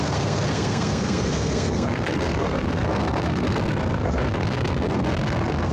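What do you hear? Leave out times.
The four Wright R-1820 Cyclone radial engines of a B-17 Flying Fortress running as it taxis past.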